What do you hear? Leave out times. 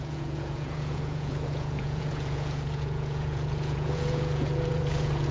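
Shrimp boat's engine running with a steady low drone, under wind and water noise that grows gradually louder.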